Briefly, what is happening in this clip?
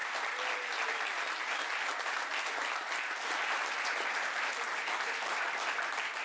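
Live audience applauding.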